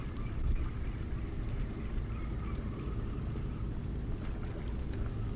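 Steady wind buffeting the microphone, a dense low rumble, with a few faint clicks near the end.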